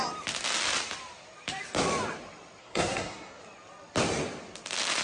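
Aerial fireworks bursting overhead: about five sharp bangs, each trailing off over about a second, with spells of crackling between them.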